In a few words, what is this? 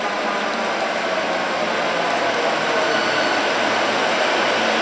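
train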